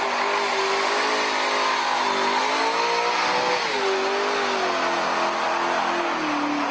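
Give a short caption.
A car engine held at high revs during a burnout, its pitch rising and falling as the throttle is worked, over the steady screech and hiss of the rear tyres spinning against the pavement.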